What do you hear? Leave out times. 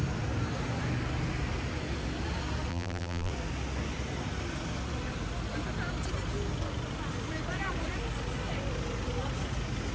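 Busy city street ambience: a steady rumble of passing traffic, cars and buses, with the voices of passers-by talking.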